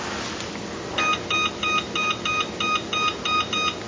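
Electric oven's control panel beeping: a quick run of about ten short, identical beeps, about three a second, starting about a second in, as buttons are pressed to key in the 25-minute bake time.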